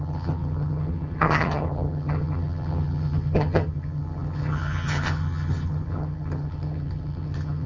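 Boat engine running steadily with a low hum, under scattered knocks and clicks from a tautog being handled on the deck.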